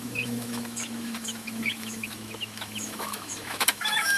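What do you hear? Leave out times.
Silkie chickens clucking softly inside a wire-covered coop, over a steady low drone.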